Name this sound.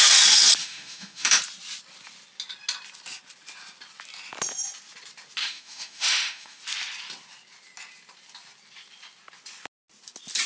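electric drill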